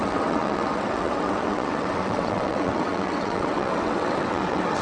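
Simulated diesel engine sound from a radio-controlled Scania heavy-haul truck's sound module, running steadily as the truck pulls its loaded low-loader, over a constant background hubbub.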